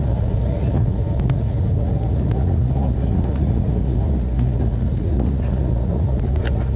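Tram running on street track, heard from inside the car: a steady low rumble with a faint whine and a few light clicks.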